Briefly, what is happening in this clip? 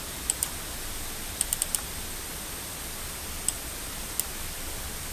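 Computer mouse clicking.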